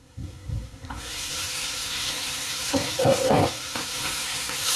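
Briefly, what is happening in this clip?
Diced carrots, bell pepper and celery sizzling in a stainless-steel pan while a wooden spatula stirs them.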